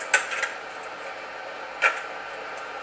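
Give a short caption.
Floorboards of an inflatable dinghy being handled and fitted into the boat: a few sharp knocks of board against board.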